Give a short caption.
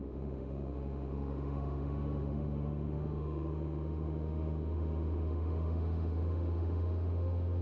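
Western Star truck's diesel engine heard at its vertical exhaust stack while the truck pulls away.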